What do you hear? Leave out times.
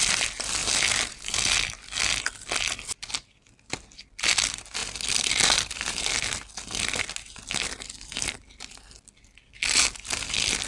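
Hands crushing and crumbling crunchy carved soap bars and thin soap plates into flakes: dense crunching and crackling in repeated bursts, with short pauses between squeezes.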